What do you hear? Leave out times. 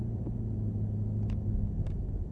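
Cadillac CTS-V's V8 running at low speed, heard from inside the cabin as the car rolls slowly.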